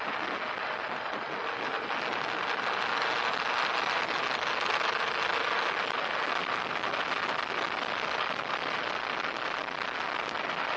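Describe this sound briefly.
Steady road and tyre noise with some wind, heard from inside a moving car's cabin as it drives along at speed.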